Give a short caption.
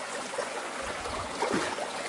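Shallow mountain stream trickling over rocks, with hands splashing and swishing in the water as wild greens are rinsed.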